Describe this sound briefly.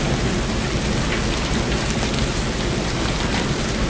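Steady rain falling.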